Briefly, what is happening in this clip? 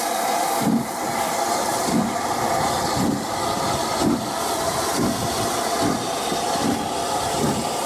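Southern Railway S15 class 4-6-0 steam locomotive No. 847 starting away.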